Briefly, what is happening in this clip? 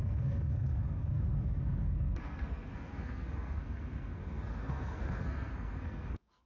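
Steady low rumble of road and engine noise inside a moving taxi's cabin.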